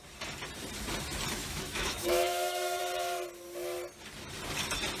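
Steam locomotive chime whistle blowing several notes at once. One blast ends just after the start, and another sounds about two seconds in for nearly two seconds, with a brief break near its end. The locomotive's steady running noise continues between the blasts.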